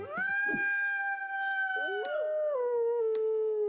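Wolf howl: one long call that rises at the start, holds steady, then drops to a lower pitch about two seconds in, with two sharp clicks partway through.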